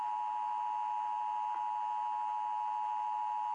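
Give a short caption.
Emergency Alert System two-tone attention signal (853 Hz and 960 Hz sounded together), loud and steady, opening a National Periodic Test alert.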